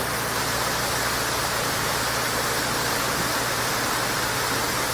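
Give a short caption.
Water splashing steadily down a tiered rock waterfall, spilling over several boulder ledges into a bed of pebbles.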